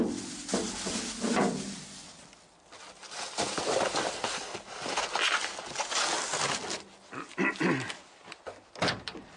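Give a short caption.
Clear plastic bag crinkling and rustling as a steering wheel is slid into it and handled on a steel truck bed, with a few knocks and thunks.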